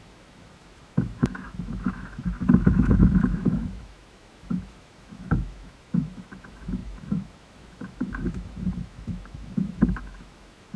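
Irregular knocks and bumps on the plastic hull of a Wilderness Systems Tarpon 120 sit-on-top kayak, with water lapping against it as a fish is handled on deck. A louder, longer rumbling stretch comes about two to four seconds in.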